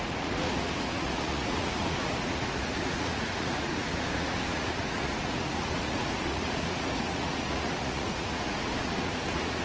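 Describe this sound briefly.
Loud, steady rush of a waterfall, with whitewater pouring over rock ledges.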